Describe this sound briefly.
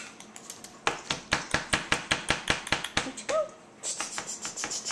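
Puppies playing rough.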